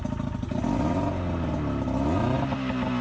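Military outboard motor running, a formerly seized engine now running again. About half a second in, the engine speed swings down and up as the throttle is worked, then rises and holds at a faster run.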